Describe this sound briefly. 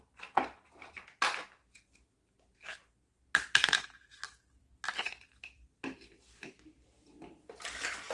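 Miniature hard-plastic toy kitchen pieces (a toy stove, plates and a small pot with a clear lid) being handled, set down and knocked together: irregular clicks and knocks.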